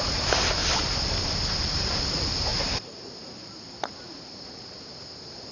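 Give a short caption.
Steady high-pitched insect chorus over outdoor background noise.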